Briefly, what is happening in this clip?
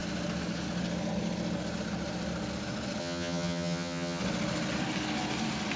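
Belt-driven cast-iron masala grinding mill running under load, grinding seeds fed from its hopper: a steady hum over a constant grinding noise.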